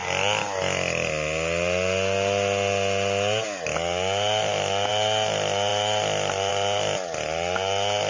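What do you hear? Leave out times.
Stihl 070 two-stroke chainsaw cutting into a mahogany trunk at full throttle, its pitch dipping and rising over and over as the chain bites.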